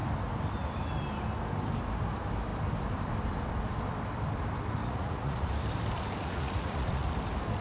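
Outdoor background noise: a steady low rumble and hiss, with a couple of faint, short high chirps.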